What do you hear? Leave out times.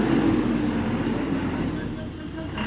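Truck's diesel engine running, with indistinct voices.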